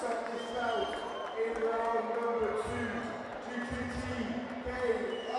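Men's voices in long held notes with short pitch glides, like a crowd chanting or singing, with no clear words.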